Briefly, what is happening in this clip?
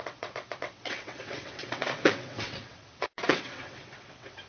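Handling noise as a camera is picked up and swung round.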